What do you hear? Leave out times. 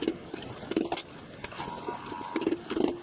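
Hammer blows on a screwdriver used as a chisel to break open a small transformer for its copper.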